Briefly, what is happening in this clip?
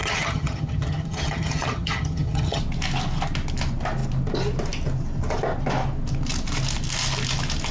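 A cardboard hobby box being opened and a foil trading-card pack torn and crinkled open by hand. Irregular rustles and sharp snaps.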